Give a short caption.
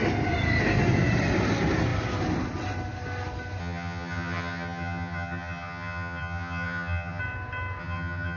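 Fast double-stack intermodal freight train passing close by, its wheels clattering over the rail joints in a quick, steady rhythm.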